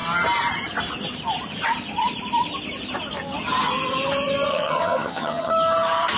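Heritage chickens clucking, then a rooster crowing in one long call from about three and a half seconds in. A sharp click comes near the end.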